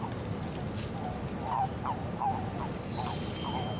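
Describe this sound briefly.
Japanese common toads calling.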